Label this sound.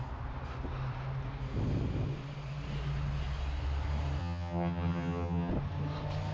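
bike tyres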